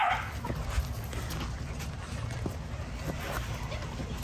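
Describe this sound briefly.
XL American Bully puppies barking with short, high yips in bursts.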